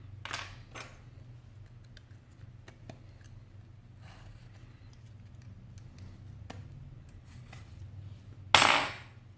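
Small clicks and scrapes of a precision screwdriver and fingers handling an iPhone 5's metal frame, with one louder noise lasting about half a second around eight and a half seconds in as the cracked display assembly is pried up from the frame.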